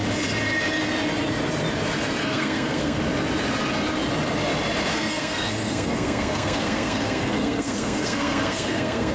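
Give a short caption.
Double-stack intermodal well cars rolling slowly past close by: steady rumble and clatter of steel wheels on the rails, with a couple of brief thin wheel squeals.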